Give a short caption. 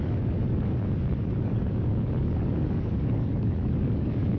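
Historic race car's engine running hard at racing speed, heard from the open cockpit as a steady, loud, low rumble mixed with heavy wind buffeting on the microphone.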